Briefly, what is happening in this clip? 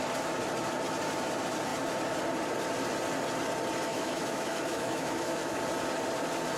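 Tractor engine running steadily under load, heard from inside the cab, with a constant high mechanical whine from the driveline and the PTO-driven mower as it cuts tall reeds and grass.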